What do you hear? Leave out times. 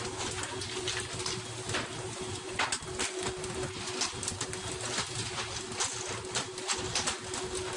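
Tuna slapping and flapping on a boat deck as they are landed on poles.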